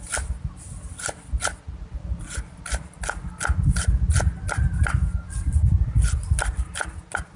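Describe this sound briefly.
Large kitchen knife chopping green beans on a thick wooden chopping block.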